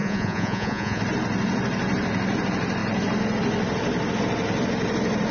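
Stainless-steel soybean cracking and dehulling machine running steadily, its motor humming without a break.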